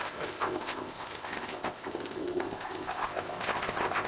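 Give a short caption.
English tippler pigeons cooing: low, repeated coos, with a few sharp taps and scuffles among them.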